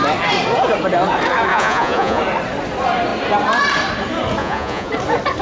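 Voices echoing in a large sports hall: a constant background of chatter, with a loud, high-pitched shout about three and a half seconds in and a few sharp clicks.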